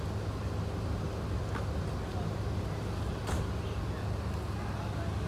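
Mercedes-Benz OH 1626 bus's diesel engine running with a steady low drone as the bus pulls away. A single sharp click comes about halfway through.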